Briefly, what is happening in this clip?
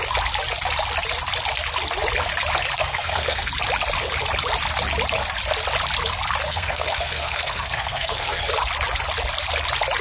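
Steady, even rushing like running water, with no breaks.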